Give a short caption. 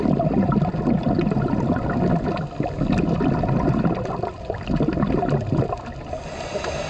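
Scuba regulator breathing heard underwater.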